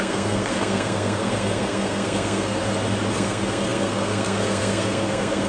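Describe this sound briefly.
A steady low mechanical hum, as of a fan-type electric motor running, even in level.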